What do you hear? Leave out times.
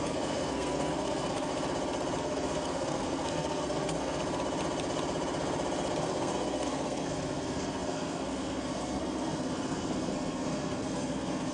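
Air compressor for a paint spray gun running steadily with an even mechanical drone.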